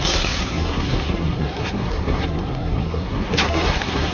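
Steady low rumble of a sportfishing boat's engine running, under wind and water noise, with a couple of sharp knocks near the end.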